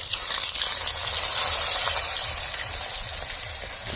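Pieces of fish sizzling in hot mustard oil in a kadhai: a steady frying hiss that swells about one and a half seconds in and eases a little toward the end.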